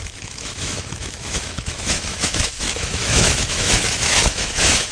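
Thin plastic bag crinkling and rustling as it is untied by hand, in irregular bursts that grow louder from about one and a half seconds in.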